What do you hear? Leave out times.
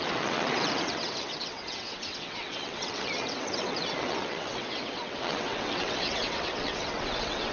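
Huge flock of red-billed queleas: a dense mass of chirping over the rush of many wings.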